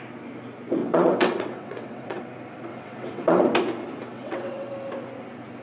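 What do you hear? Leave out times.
Pool break shot.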